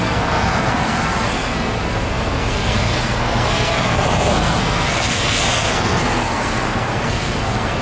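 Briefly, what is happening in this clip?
Flatbed tow truck's engine running steadily while its winch pulls a car up the wet deck.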